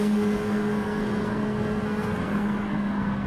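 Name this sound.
motorcycle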